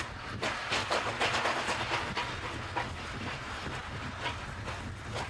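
Steam locomotive working a freight train, its exhaust beating out a regular run of chuffs about two to three a second over the low rumble of the wagons rolling on the rails.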